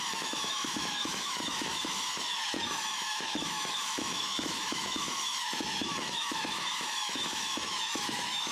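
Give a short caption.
Daytime fireworks barrage: whistling fireworks give sliding, falling whistle tones over rapid crackling bangs.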